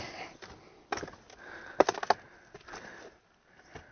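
A few sharp knocks and cracks, with a quick cluster of them about two seconds in, then quieter toward the end.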